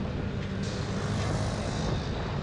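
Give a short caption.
Steady wind and road noise from a ride along a busy road in motorbike and truck traffic.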